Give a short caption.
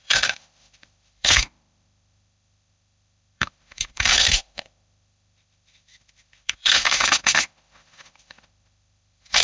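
Handgun magazine loading: a series of sharp metallic clicks and short rattles, each one separate.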